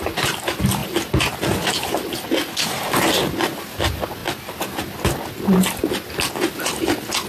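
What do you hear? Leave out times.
Close-up sound of a person eating rice and fish curry by hand, with irregular chewing and crisp crunching bites.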